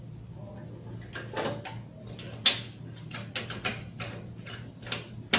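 Irregular sharp clicks and knocks of parts and hand tools being handled while components are mounted in an electrical control panel, the loudest just under three seconds in. A low steady hum runs underneath.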